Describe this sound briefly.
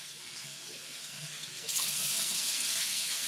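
Water running from a bathroom tap into a sink, a steady rushing hiss.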